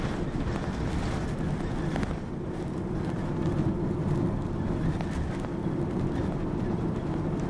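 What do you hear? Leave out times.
Mitsubishi Fuso PA-MK25FJ (Aero Midi MK) mid-size bus under way: its diesel engine runs steadily under a low rumble of engine and road noise that swells and eases a little.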